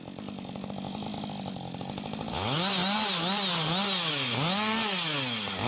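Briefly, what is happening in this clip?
Husqvarna 555 autotune two-stroke chainsaw running at full throttle, cutting stumps. The engine note wavers and dips as the chain loads up in the wood.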